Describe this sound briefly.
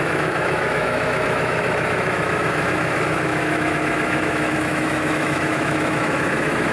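New Holland T6020 tractor's diesel engine idling steadily, heard from inside the cab.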